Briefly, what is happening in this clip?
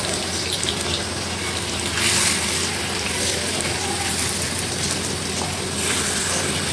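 Hot oil sizzling and crackling as batter-coated potato pakoras deep-fry in an iron karahi.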